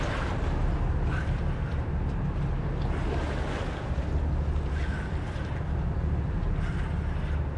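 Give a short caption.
Boat underway at sea: a steady low engine drone under the rush and splash of water against the hull, with wind buffeting the microphone.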